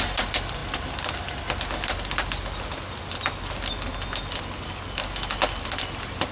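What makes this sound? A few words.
clicks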